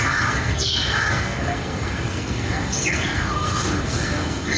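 Birds chirping: a few short, high calls that sweep sharply downward, about half a second in, around two and a half seconds in and again near the end.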